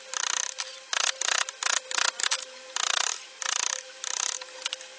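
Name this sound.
wood chisel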